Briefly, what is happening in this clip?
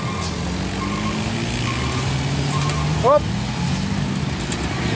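Vehicle engines on a steep mountain road.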